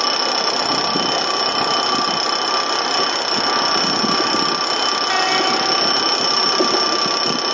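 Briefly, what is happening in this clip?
Level-crossing warning bell ringing steadily and continuously: the crossing signal announcing an approaching train.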